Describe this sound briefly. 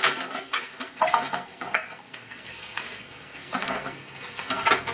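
Charcoal briquettes added by the handful onto hot coals in a grill, clinking and clattering in about five short bursts.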